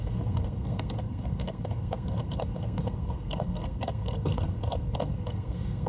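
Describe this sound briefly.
Scattered small clicks and taps of hands and tools working on a laptop's bottom cover.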